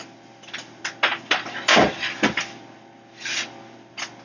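A scatter of light knocks and clicks from things being handled, with one louder knock about two seconds in and a short rustle about three and a half seconds in.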